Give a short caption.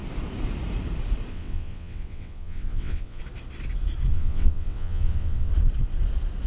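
Wind buffeting the microphone over the wash of small surf running up the beach, with splashing from a hooked dusky flathead in the shallows.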